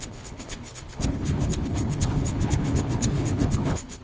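Rapid ticking of a wristwatch, sped up to about seven slightly uneven ticks a second over a low rumble, cutting off suddenly near the end.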